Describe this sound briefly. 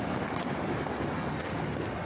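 Many fireworks and firecrackers going off at once: a continuous crackling din with four sharper bangs standing out.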